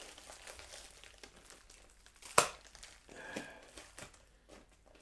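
Plastic parcel bag crinkling as it is handled and cut open with a knife, with one sharp click about two and a half seconds in.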